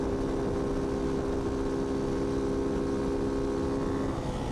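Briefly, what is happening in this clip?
Hawk 250 DLX's single-cylinder engine held at wide-open throttle at its top speed of about 64 mph, a steady drone at constant pitch, with heavy wind rumble on the microphone.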